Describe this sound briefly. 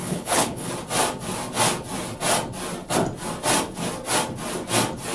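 Disston D-8 eight-point crosscut handsaw cutting across a 6x4 timber beam, starting the guide cut.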